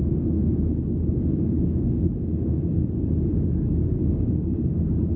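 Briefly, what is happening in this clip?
Steady low cabin drone of a Boeing 737-800 in flight: engine and airflow noise heard inside the passenger cabin, even and unchanging, with most of its weight in the low end.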